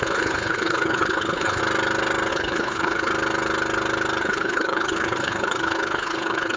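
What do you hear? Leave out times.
Motorized outrigger boat's engine running steadily under way, with water rushing along the hull.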